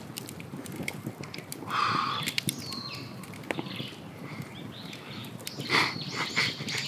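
Wood campfire crackling with many small sharp pops, with birds calling.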